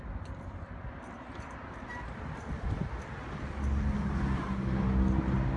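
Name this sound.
vehicle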